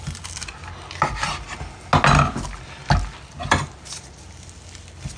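Knife work on a raw chicken on a wooden cutting board: a handful of short knocks and scrapes from the blade and the handled bird, the loudest a little over one and a half seconds in.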